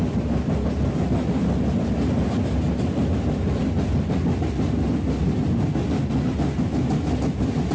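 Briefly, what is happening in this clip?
Marching drum band playing a fast, driving beat on snare-type drums, loud and dense.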